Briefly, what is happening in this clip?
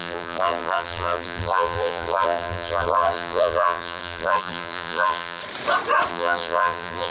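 Small dogs barking in runs of short, quick yaps while they play-fight.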